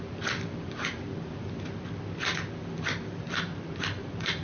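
A wooden match scraped again and again against the striker strip of a matchbox, about seven short scratches a fraction of a second to a second apart, the match failing to light.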